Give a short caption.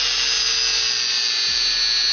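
Electric drill whining steadily as it drills into a turbocharger's aluminium compressor housing.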